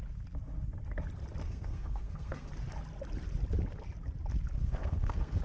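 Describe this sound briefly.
Wind buffeting the microphone with a steady low rumble, over choppy water lapping against the hull of a small rowing boat with irregular small splashes.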